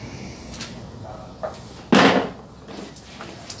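A single sharp knock of a hard object about two seconds in, loud and dying away quickly, with a few faint clicks before it.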